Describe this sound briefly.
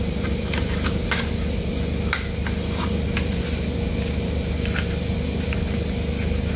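Plastic toy trucks being handled: scattered light clicks and knocks of plastic parts.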